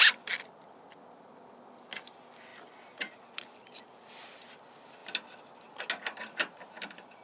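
Scattered metal clicks, then a quick run of ratchet-wrench clicks about six seconds in, as the bolts holding the air suspension compressor's bracket are tightened.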